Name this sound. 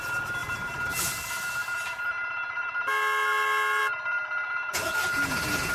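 horn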